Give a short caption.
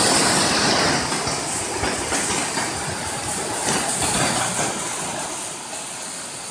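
Small waves washing in over a rocky, shallow shore.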